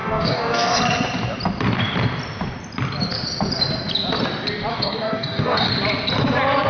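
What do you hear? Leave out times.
Basketball game on a hardwood gym floor: the ball bouncing and thudding among players' indistinct shouts and calls.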